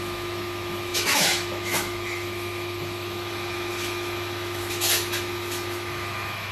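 Steady whir and faint hum of an Intel stock CPU cooler fan running on a powered-up test rig, broken by a few short, loud noisy bursts of unclear source, the loudest about a second in and another about four and a half seconds in.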